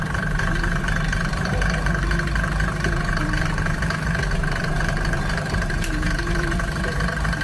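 Mercedes-Benz W124 300D six-cylinder diesel engine idling steadily while it warms up.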